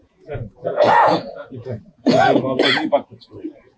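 A man coughing and clearing his throat in two short bursts, about a second in and again at about two and a half seconds, with a few low murmured words around them.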